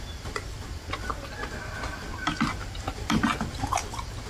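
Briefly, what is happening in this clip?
A person eating with the mouth close to the microphone: irregular soft chewing clicks and smacks.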